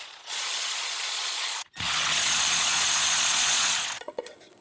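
Power ratchet spinning bolts out of the front of a Holden 304 V8 block, in two runs: a shorter one, then a longer, louder one.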